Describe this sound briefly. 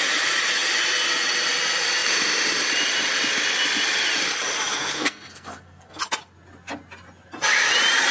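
Electric chain mortiser running and plunging its cutter chain into an oak beam to cut a mortise, its whine sagging and recovering in pitch as the chain bites.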